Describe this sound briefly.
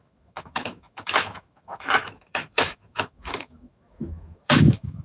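Handling noise on a phone's microphone as the phone is moved and put on charge: a string of short taps and clicks.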